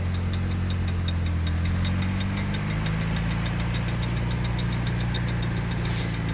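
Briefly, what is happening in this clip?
Great Wall Deer pickup's engine running hard as the truck is stuck in deep mud.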